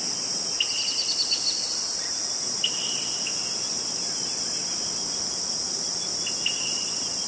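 Steady, high-pitched chorus of crickets, with a few brief chirps scattered through it.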